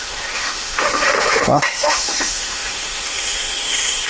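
Fish frying in hot oil in a steel plow-disc pan over a wood stove, a steady sizzle. About one and a half seconds in, a utensil scrapes and knocks sharply against the pan as the big fish is taken up.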